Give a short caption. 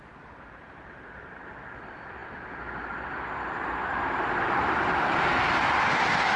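Class 37 diesel locomotives' English Electric V12 engines powering up as the train pulls away.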